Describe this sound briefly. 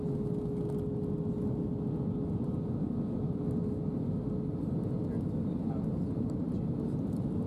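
Airbus A320 cabin noise on approach: a steady roar of engines and airflow, with a thin steady hum riding on it.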